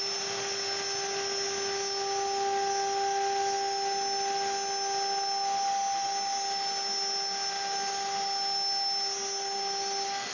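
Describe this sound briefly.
FL-1325 CNC router's high-speed spindle running and routing a wooden panel, a steady whine over the hiss of the cut.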